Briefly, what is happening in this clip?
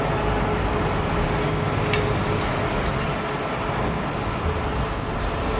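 Boeing 777-300 jet engines at takeoff power, heard from far off: a steady roar with a faint whine that slowly wavers in pitch, and a few light clicks.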